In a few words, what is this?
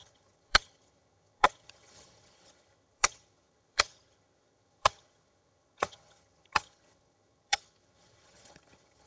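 snapping branches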